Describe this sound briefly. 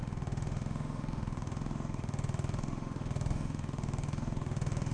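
Small engine of a motorised outrigger fishing boat running steadily under way, heard from on board.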